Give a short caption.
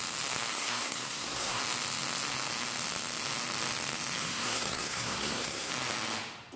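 Wire-feed welder arc crackling steadily as a square steel tube leg is welded to a steel frame.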